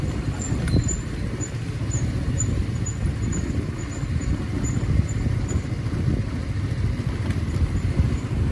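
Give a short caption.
Steady low rumble with no clear pitch.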